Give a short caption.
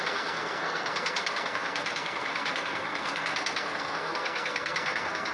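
A home-built flywheel machine running: a large spoked wheel driven through a crank and connecting rod, giving a steady, loud mechanical clatter and knocking.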